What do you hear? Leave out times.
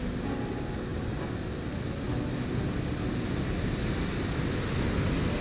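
Surf breaking and foamy waves washing up a sandy beach, with wind buffeting the microphone.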